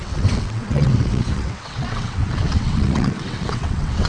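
Footsteps on a dirt trail, a scatter of light crunching steps over a steady low rumble.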